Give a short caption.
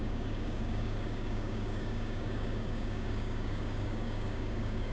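Heavy diesel earthmoving machinery running steadily, a continuous engine drone with a strong low hum.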